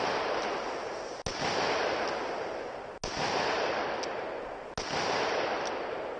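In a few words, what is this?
gunshot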